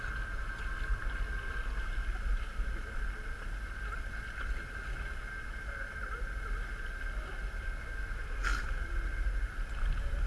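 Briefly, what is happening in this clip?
Kayak on open water: a steady low rumble of wind and water on the microphone.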